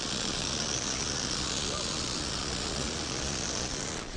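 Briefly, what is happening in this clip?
Steady rushing of creek water over rapids, mixed with wind buffeting the microphone.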